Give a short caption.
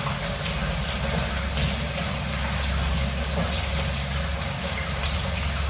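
Battered potato slices (bhajias) deep-frying in hot oil: a steady sizzle full of small crackles and pops, with a steady low hum underneath.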